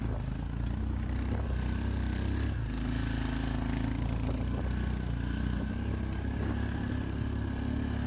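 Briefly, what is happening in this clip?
Snowmobile engine running steadily while under way, heard from aboard.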